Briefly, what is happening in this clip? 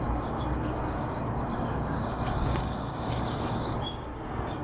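Caged songbirds.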